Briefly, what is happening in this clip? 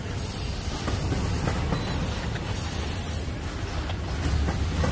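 Union Pacific double-stack intermodal freight train rolling past, its well cars making a steady low rumble of steel wheels on rail.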